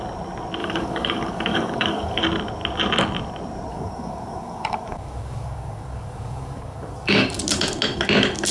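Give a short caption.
Glass marbles rolling down curved wooden track pieces, with sharp clicks and clacks as they hit the joints and a rolling rumble as they run round a ridged wooden bowl.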